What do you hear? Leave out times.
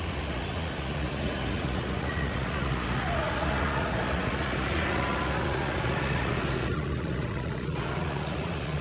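Distant jet airliner engines running as aircraft taxi, a steady low rumble with a constant hum and a faint whine above it.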